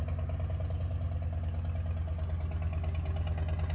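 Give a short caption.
Harley-Davidson Heritage Classic's Milwaukee-Eight 114 V-twin being started through well broken-in TAB Performance mufflers with Zombie baffles.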